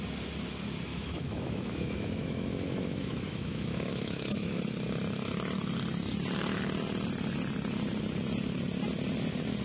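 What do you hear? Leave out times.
Engines of a group of small motor scooters running steadily as the riders travel together along a road, their pitch shifting as they change speed.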